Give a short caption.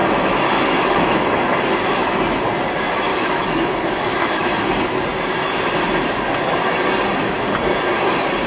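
Freight train of tank cars rolling past at about 35 mph: a steady rumble and rattle of steel wheels on the rails.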